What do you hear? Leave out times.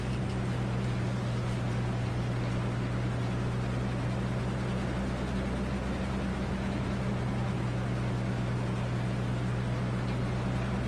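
Frick circular sawmill running with a steady low drone, its big blade sawing through a red oak log.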